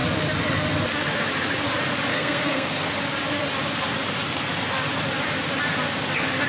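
Insects buzzing over a steady outdoor hiss, with a low buzz that thins out about a second in.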